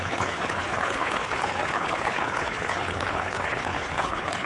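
Audience applauding: a dense, steady clatter of many hands clapping, over a low steady hum.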